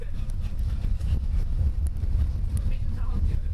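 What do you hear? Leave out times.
Bus engine and road noise heard from inside the cabin.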